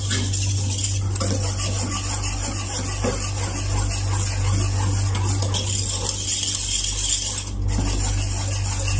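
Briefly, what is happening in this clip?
A spatula scraping steadily around the bottom of a pot of thick batter, stirred without pause so the mixture doesn't go lumpy.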